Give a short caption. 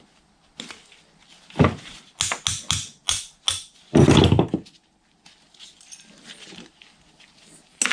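A hammer tapping a pin punch against a small steel part of a Bridgeport variable speed milling head, knocking it apart: irregular groups of quick light metal taps with a few heavier blows between them.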